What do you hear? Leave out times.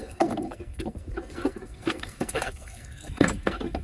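Irregular knocks and bumps in a small wooden boat, with rustling in between.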